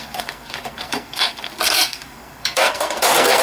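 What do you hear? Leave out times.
Plastic parts of an old electric fan clicking, clattering and knocking as the fan is taken apart by hand. The sounds come in irregular bursts.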